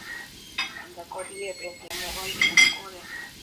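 Small fish sizzling as they fry in an oily masala gravy in a metal pot, with a few sharp clicks.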